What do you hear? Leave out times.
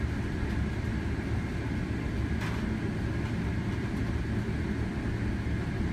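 Cabin noise inside a Boeing 777-300ER taxiing with its GE90-115B engines at idle: a steady low rumble with a thin, steady engine whine above it.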